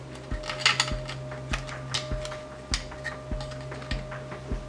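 Small plastic clicks and rustling of flat ribbon cables and their connectors being handled and pushed onto header pins. Under them runs a steady low hum with a soft low thump repeating about every 0.6 s.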